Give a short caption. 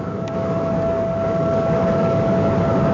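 Helicopter in flight heard from inside the cabin.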